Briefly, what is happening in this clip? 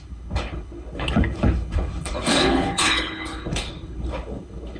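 Metal kitchenware clanking and clattering.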